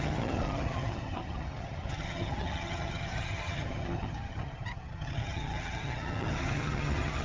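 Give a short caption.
Farm tractor engine working under load while its front dozer blade pushes soil, the engine note rising and falling.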